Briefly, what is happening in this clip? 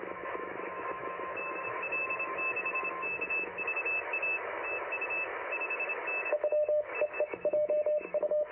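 Morse code (CW) signals heard through an RGO ONE shortwave transceiver's receiver on the 20 m band over steady band hiss.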